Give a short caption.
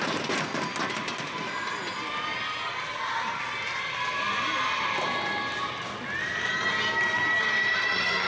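Soft tennis rally: the rubber ball is struck by rackets and bounces on the floor in a string of sharp hits.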